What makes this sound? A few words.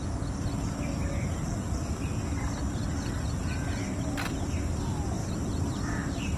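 jungle ambience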